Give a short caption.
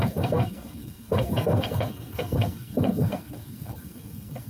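Dry-erase marker writing on a whiteboard: a run of short, irregular scratchy strokes as a word is written out.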